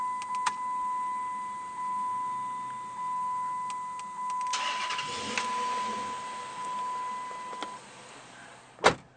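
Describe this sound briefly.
Chrysler 300C's dashboard warning chime.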